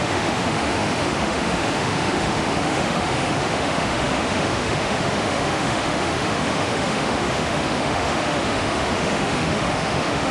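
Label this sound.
river rapids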